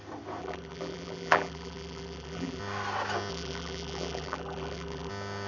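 Steady electrical buzz from the microwave receiver's amplifier speaker, the audible sign of how much microwave signal reaches the receiver. It swells about half a second in as the wire-grid polariser in the beam is turned, then holds steady, with one sharp click of the grid being handled.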